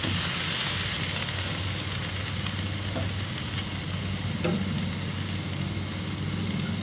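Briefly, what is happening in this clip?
Burgers and ribs sizzling on a barbecue grill.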